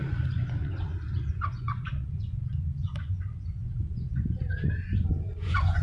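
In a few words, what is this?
chicken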